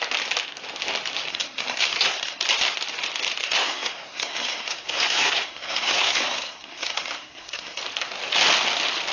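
Clear plastic plant sleeve crinkling and rustling in repeated surges as it is worked off a potted plant, with loose packing peanuts rattling and pattering down inside it.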